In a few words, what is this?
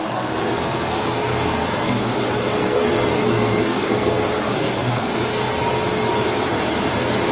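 vacuum cleaner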